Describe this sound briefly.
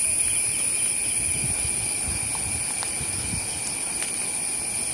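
Steady insect chorus, a constant high buzz over a lower trill, with an even hiss beneath.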